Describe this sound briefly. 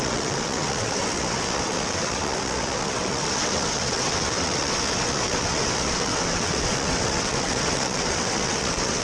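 Atlantic surf breaking and washing up a pebble beach: a steady rush of waves.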